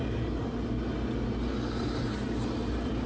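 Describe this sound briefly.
A steady low machine hum at an even level, with no change or break.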